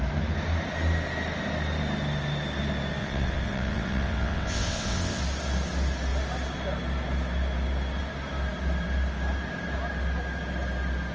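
Class 158 diesel multiple unit standing at a platform, its underfloor diesel engines idling with a deep, steady throb. A loud hiss of released air comes about four and a half seconds in and lasts about two seconds.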